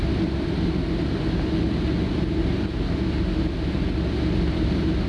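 Airliner cabin noise while taxiing: the jet engines give a steady, loud drone with a constant low hum.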